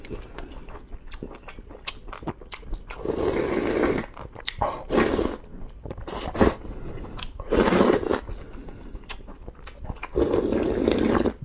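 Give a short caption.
A person eating lamb and old-cucumber soup close to the microphone: wet chewing and lip smacks throughout, with about ten louder slurps at uneven spacing.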